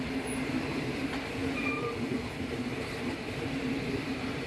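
Loaded magnetite ore wagons of a freight train rolling past, a steady rumble of steel wheels on rail.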